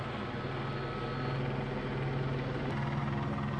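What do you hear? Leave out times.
Helicopter hovering, a steady rotor beat over its engine hum.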